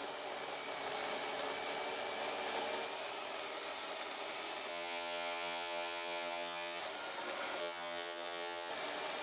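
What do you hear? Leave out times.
Oregon 40V battery chainsaw's electric motor running with a high steady whine, the pitch sagging slightly now and then as the chain works through a log.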